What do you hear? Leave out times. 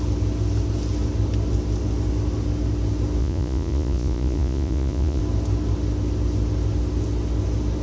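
Steady low rumble with a constant droning hum of machinery.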